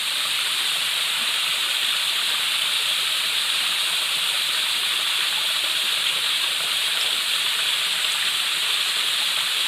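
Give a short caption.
Steady rushing of a stream flowing over rocks near a small waterfall.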